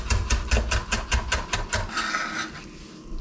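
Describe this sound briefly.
Chef's knife chopping fresh dill on a bamboo cutting board.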